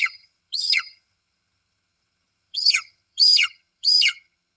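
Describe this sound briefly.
Golden eagle calling.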